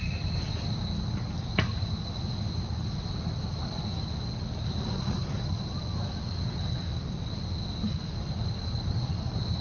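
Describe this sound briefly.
Insects singing in a steady, high-pitched drone.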